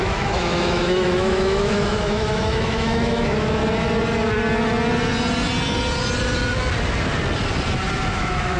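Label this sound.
motorcycle engine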